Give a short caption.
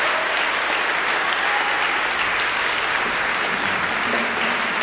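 Audience applauding.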